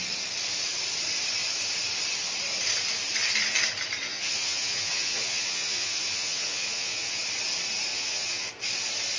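Aerosol spray can of clear coat hissing in a long, steady spray, briefly louder about three and a half seconds in, with a short break near the end.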